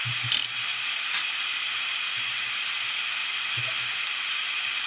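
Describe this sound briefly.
Seafood paella simmering in a wide pan on a gas burner: a steady bubbling hiss.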